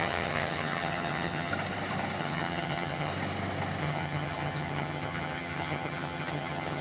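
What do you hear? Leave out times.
Kubota DC-70 Plus rice combine harvester working in the crop: its diesel engine runs steadily over the clatter of the cutting and threshing gear.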